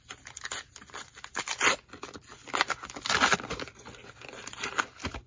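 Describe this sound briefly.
Foil trading-card pack wrapper being torn open and crinkled.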